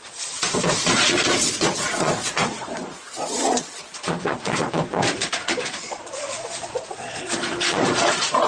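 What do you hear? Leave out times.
Hay and straw rustling, with irregular knocks and shuffles, as sheep move about a wooden pen and nose at a wooden trough.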